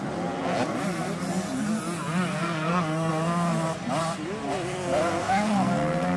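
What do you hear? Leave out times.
Several motocross and enduro bike engines revving and easing off on the dirt track, their pitches rising and falling over and across one another.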